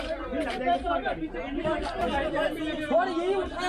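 Several people chattering in Hindi, voices overlapping in a group conversation.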